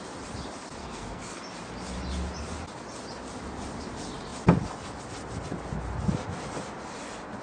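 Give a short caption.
A hand-held pad rubbing a nourishing finish into bare, stained pine boards in quick repeated strokes.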